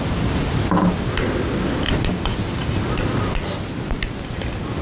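Small, sharp clicks and taps of a metal-alloy clip-on flip-up sunglasses mount being handled and clipped onto plastic eyeglass frames, with a short, louder knock about a second in.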